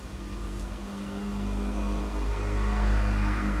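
A quiet, steady low rumble with a faint hum that slowly grows louder from about one and a half seconds in.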